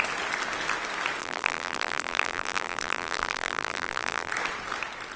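Audience applauding, a dense steady clapping that begins to fade away near the end.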